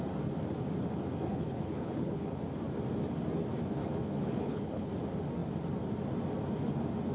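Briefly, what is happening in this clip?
Steady drone of the jet engines and rushing air inside an Airbus A319 cabin during the climb after take-off, heard from a window seat behind the wing. The sound is deep, even and unchanging.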